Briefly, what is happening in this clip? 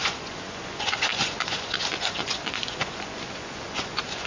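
Small hatchet chopping into the bark of a cashew tree trunk.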